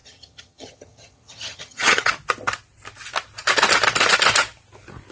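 Cardboard box of watercolor pencils being opened by hand: rustling and scraping as the inner tray slides out of its sleeve, in two short spells, about two seconds in and again around four seconds.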